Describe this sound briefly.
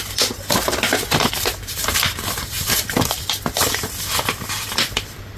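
Card game packaging being torn open and handled: scattered sharp clicks and taps.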